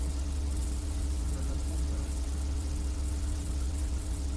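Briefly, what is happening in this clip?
Steady electrical hum and tape hiss from an old cassette recording, with a constant tone above the hum and faint, indistinct voices in the background.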